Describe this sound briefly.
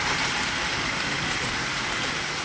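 Tri-ang 00 gauge model trains running on the track: the steady whir of the locomotive motors with a continuous rattling clatter from the coaches' original wheels. The noise is typical of these vintage coaches.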